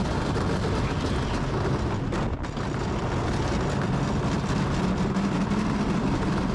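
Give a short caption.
Wooden roller coaster train running on its wooden track: a steady, loud clattering rumble of wheels on the track, which keeps up without a break.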